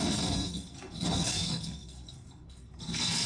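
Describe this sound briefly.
Manual chain hoist worked by hand, its chain pulled in four strokes, links rattling through the hoist mechanism, while it takes the weight of a boat hull being turned.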